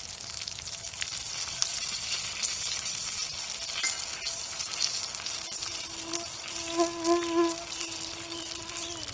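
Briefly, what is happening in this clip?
Bacon-wrapped steak still sizzling, a steady hiss with faint crackles.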